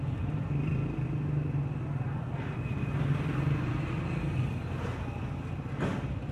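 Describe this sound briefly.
Motorcycle tricycles and motorbikes running in light street traffic, a steady engine hum that swells and fades as they pass.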